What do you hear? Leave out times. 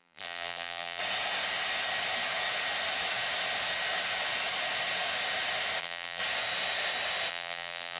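Handheld hair dryer running steadily.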